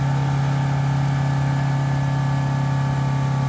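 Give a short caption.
Off-road 4x4's engine running at steady revs.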